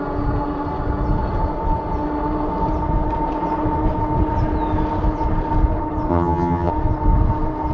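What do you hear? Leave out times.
Wind rumble on a moving rider's microphone, with a steady hum of several tones that grows slightly louder.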